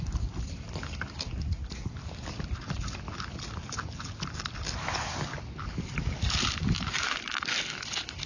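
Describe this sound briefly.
Cats chewing and crunching their food.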